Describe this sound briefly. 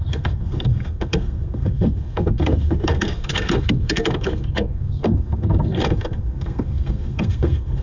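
Irregular clicks and small clattering knocks of a hand tool and plastic wiring connectors being worked loose at a Toyota Prius's 12-volt auxiliary battery, to disconnect it. A steady low rumble runs underneath.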